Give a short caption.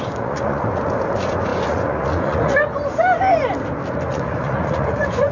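Delta Airbus A330-900neo's Rolls-Royce Trent 7000 jet engines during the landing rollout.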